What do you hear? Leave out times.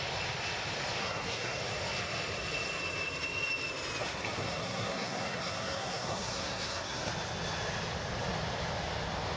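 Four-engined Boeing 747-400 jetliner on landing approach with gear down: a loud, steady jet rumble and roar with a faint high engine whine.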